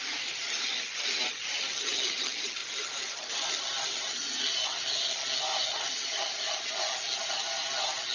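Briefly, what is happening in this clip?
Electric angle grinder with a sanding drum sanding the curved rim of a turned wooden vase: a steady high hiss of abrasive on wood over the motor's whine, full of short scratchy rasps.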